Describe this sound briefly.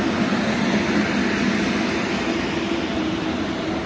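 Freight train hauled by an ET22 electric locomotive rolling past, its wheels on the rails making a steady rumble.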